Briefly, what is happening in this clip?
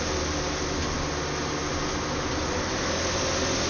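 Volvo Olympian double-decker bus under way, heard from inside.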